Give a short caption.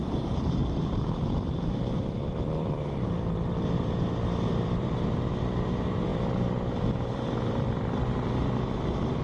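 Motorcycle engine running at highway speed under heavy wind rush on the helmet camera's microphone.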